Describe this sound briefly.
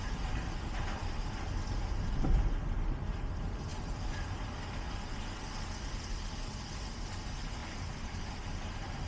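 Car driving slowly.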